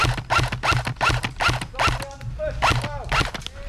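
Airsoft rifle firing single shots in quick succession, about a dozen sharp cracks over four seconds at an uneven pace.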